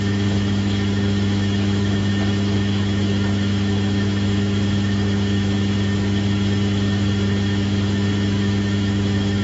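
A steady low hum with faint hiss, unchanging throughout, with nothing else happening.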